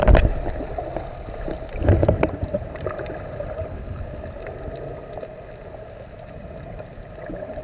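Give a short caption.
Muffled underwater sound from a camera in a waterproof housing while snorkelling: a steady hum under the water noise.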